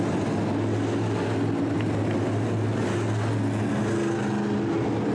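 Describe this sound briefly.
A field of IMCA Sport Mod dirt-track race cars running their V8 engines hard at racing speed as the pack passes. The engine noise is loud and continuous, with many engines layered and rising and falling in pitch as cars go by.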